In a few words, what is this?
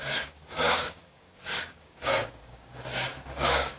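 breathing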